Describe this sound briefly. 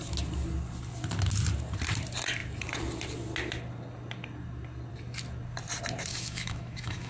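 Light clicks, taps and rattles of small plastic toy parts and wires being handled and fitted together.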